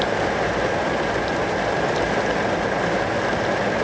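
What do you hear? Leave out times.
Steady rain falling on glass, a continuous patter with individual drops ticking here and there.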